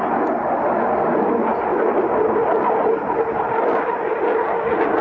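Eurofighter Typhoon's twin EJ200 turbofan jet engines in flight: a loud, steady jet noise with a faint steady tone running through it.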